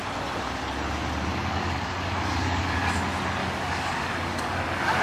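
Road traffic passing on a nearby street: a steady low rumble of cars, with one vehicle passing louder about four and a half seconds in.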